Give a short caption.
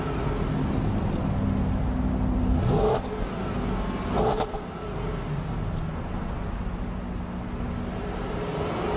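Audi A8 L's 4.2-litre V8 revved while parked, toward a rev limiter set around 4,000 rpm.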